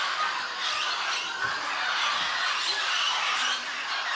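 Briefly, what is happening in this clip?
A large flock of parrots, mealy amazons and blue-headed parrots, calling all at once: a continuous din of overlapping squawks and screeches.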